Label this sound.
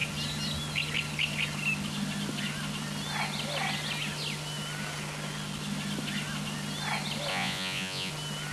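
goose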